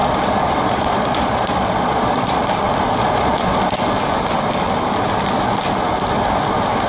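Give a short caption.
Coal forge fire burning with a steady rush and scattered crackling. A few sharper metallic clicks come through.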